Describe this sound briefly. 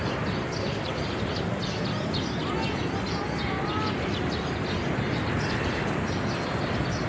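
Outdoor ambience: a steady background rumble with birds chirping and whistling over it.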